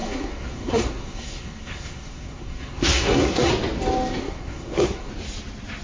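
Munich U-Bahn train's sliding doors working, heard twice: each cycle starts with a sudden hiss of air that fades over about a second, carries a brief faint tone, and ends in a short thump about two seconds later.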